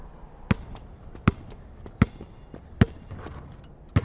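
A basketball bouncing on a hard floor: four sharp bounces evenly spaced about three-quarters of a second apart, with fainter ticks between them.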